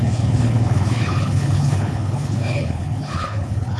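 A steady low mechanical drone, with a few high-pitched children's calls in the background about a second in and again near the end.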